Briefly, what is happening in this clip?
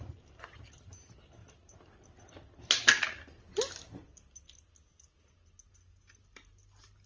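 Dachshund rummaging at a wrapped gift: scattered rustling and crinkling of paper.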